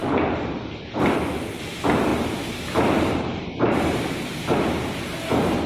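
Airless paint sprayer spraying primer. Its pump thumps in a steady rhythm, about one stroke a second over a constant hiss, and the thumps stop near the end, leaving the hiss alone.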